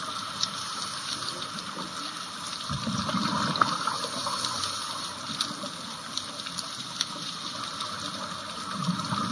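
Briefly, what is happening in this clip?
Heard underwater, a scuba diver breathes out through the regulator.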